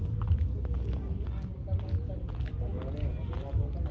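Background voices of people talking in the distance, over irregular low thumps of footsteps from someone walking on concrete.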